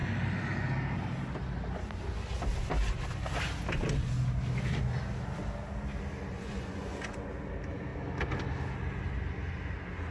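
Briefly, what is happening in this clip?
Caterpillar 305E-2 mini excavator's diesel engine running, heard from inside the cab, with scattered clicks.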